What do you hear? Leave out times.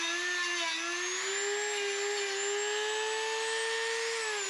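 Power tool spinning a wire wheel against the body panel, stripping surface rust and loose paint: a high whine that wavers as it is pressed and lifted.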